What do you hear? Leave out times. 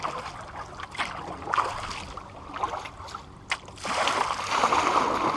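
Kayak paddle strokes in calm water: the blades dipping in and pulling through, with splashing and dripping and a few sharp clicks.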